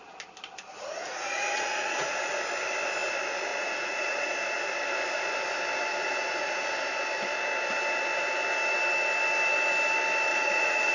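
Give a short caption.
Small electric embossing heat gun blowing steadily.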